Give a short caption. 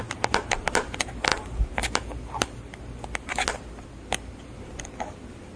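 Long fingernails tapping and scratching on a hard, glossy black surface that is wet with water droplets.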